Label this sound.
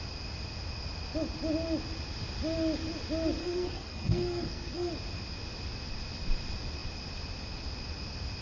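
pigeon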